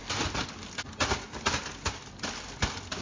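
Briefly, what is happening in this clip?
Wooden rolling pin pounding Oreo cookies in a zip-top bag on a countertop, crushing them into crumbs.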